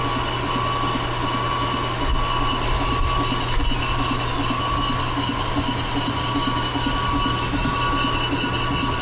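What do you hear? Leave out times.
Early-1900s Sipp Corliss model steam engine (1 1/8" bore, 2" stroke) running fast, its valve gear and exhaust beating out a rapid, even rhythm with a steady hum beneath it.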